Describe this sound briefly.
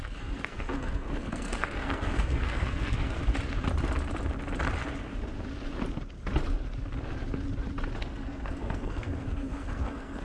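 A motor vehicle running steadily, its engine giving a constant drone with a low rumble under a rough, rattling noise.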